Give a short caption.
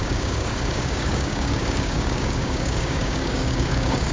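Tiger Moth biplane's four-cylinder engine and propeller running at low power on the ground, a steady, dense rumble.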